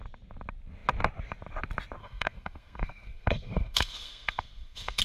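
Airsoft gunfire: irregular sharp snaps and clicks of shots and BBs, with a louder cluster of snaps about three and a half seconds in and again near the end.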